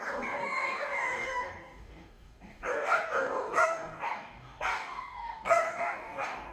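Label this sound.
rooster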